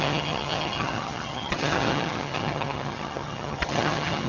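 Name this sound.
fireworks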